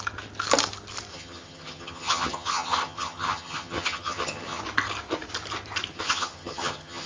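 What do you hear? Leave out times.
Close-up eating sounds of crispy fried chicken wings: irregular crunching bites, chewing and lip-smacking, with occasional clicks of chopsticks on bowls.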